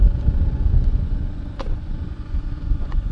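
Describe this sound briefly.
Steady low wind rumble on the microphone, with several sharp plastic clicks as hands pull the body clips from an Arrma Typhon 6S buggy and lift its body shell.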